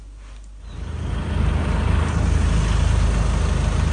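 After about a second of quiet room tone, a vehicle engine idling close by starts abruptly: a steady, loud running sound with a heavy low end. It is most likely the engine of the ambulance standing right beside the camera.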